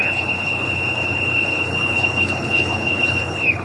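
A boatswain's call (bosun's pipe) sounding one long, steady, high-pitched note for about three and a half seconds, dropping away briefly at the end, over a low steady background noise.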